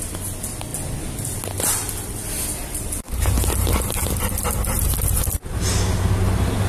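Dog panting, with a few light clicks in the first half as a dog walks across a tiled floor. A steady low rumble sets in about three and a half seconds in.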